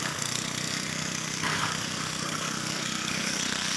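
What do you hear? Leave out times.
Small engine-driven portable water pump running steadily while it sucks water out of a flooded drainage trench.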